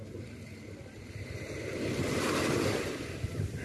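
Small sea waves washing onto a sandy shore, one wash of surf swelling to its loudest a little past halfway and then easing off, with wind rumbling on the microphone underneath.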